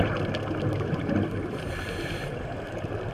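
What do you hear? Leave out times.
Scuba diver breathing through a regulator underwater.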